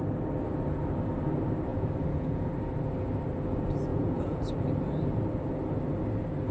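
Steady road and engine noise heard inside a car moving at highway speed: an even low rumble with a faint constant hum. There are a couple of faint clicks about three and a half to four and a half seconds in.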